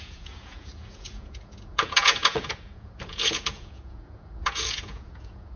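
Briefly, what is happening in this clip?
Ratchet wrench clicking in short strokes as nuts are tightened, with brief pauses between strokes, over a steady low rumble.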